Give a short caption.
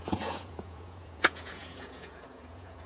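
Cardboard parts box being opened and the part pulled out by gloved hands.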